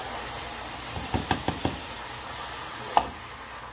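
A wooden spoon stirring a minced-chicken and vegetable filling in a metal pot over a steady sizzle, as the filling cooks off the water the chicken released. The spoon knocks against the pot four or five times in quick succession around the middle, and once more sharply, louder, near the end.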